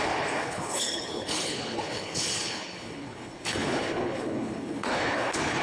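Throwing knives striking wooden targets: seven sharp hits at irregular intervals, each echoing through a large hall, several followed by a brief metallic ring.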